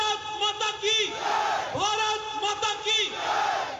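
Political rally slogan call-and-response: a man shouts a slogan into a PA microphone and a crowd shouts back. The exchange repeats about every two seconds.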